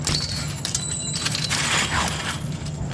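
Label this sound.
gate chain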